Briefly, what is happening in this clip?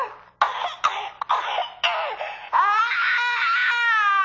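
An infant crying in repeated long wails that fall in pitch, broken by bouts of short, sharp coughs.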